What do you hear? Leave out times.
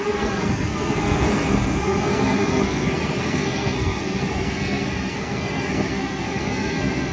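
Sydney Trains Waratah (A set) double-deck electric train passing close by.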